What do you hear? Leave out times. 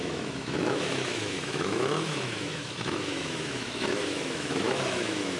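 1992 Suzuki Katana 600's four-cylinder engine, running again on rebuilt carburettors, revving up and down over and over.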